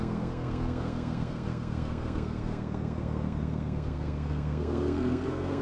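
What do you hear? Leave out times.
KTM 690 SMC R single-cylinder supermoto engine running under way, loud through its exhaust with the dB-killer baffle removed, echoing inside a road tunnel.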